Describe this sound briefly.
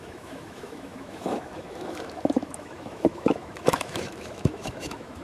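Shallow stream trickling steadily, with small wet clicks and squelches from hands working through freshwater mussel flesh and shells.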